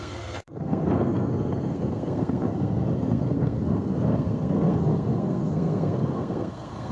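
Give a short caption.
Motorcycle engine running at a steady pitch. After a sudden cut, wind buffets the microphone over the engine as the bike rides along.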